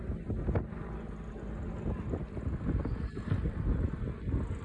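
Wind buffeting the microphone: a loud, uneven rumble.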